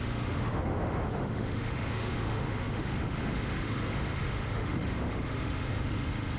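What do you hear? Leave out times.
KTM 690's single-cylinder engine running steadily as the motorcycle cruises, with wind noise on the microphone.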